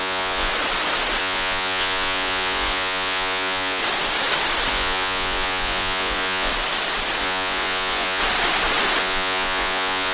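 Steady rushing of a stream below, an even wash of water noise. Wind rumbles on the microphone near the end.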